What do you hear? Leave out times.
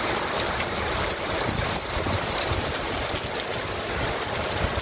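Heavy rain pouring steadily onto pavement, a loud even hiss with no letup.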